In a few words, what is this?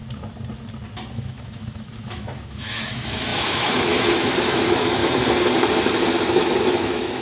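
sauna steam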